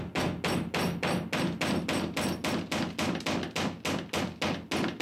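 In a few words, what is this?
hammer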